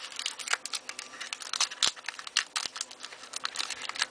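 Foil wrapper of a trading-card booster pack crinkling and tearing as it is pulled open by hand, a dense run of irregular sharp crackles, the loudest about two seconds in.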